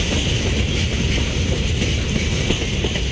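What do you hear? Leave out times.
A long freight train's cars, covered hoppers and centerbeam flatcars, rolling past with a steady rumble of steel wheels on the rails.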